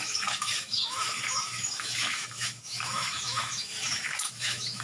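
A plastic-gloved hand squishing and kneading sliced raw rabbit meat in a wet marinade, making irregular wet squelching and crinkling. A single sharp click comes about four seconds in.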